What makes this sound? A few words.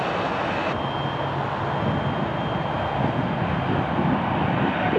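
jet engine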